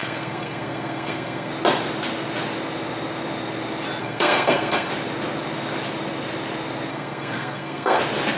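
A spoon clinking against a metal food can and a glass measuring cup while scooping out freeze-dried food: three sharp clinks, the loudest about halfway through with a couple of lighter ticks after it, over a steady low hum.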